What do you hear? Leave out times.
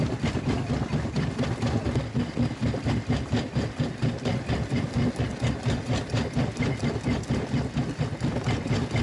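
Jaw crusher running: a loud, low machine rumble that pulses in a fast, regular rhythm as the moving jaw works, with rock cracking between the corrugated jaw plates.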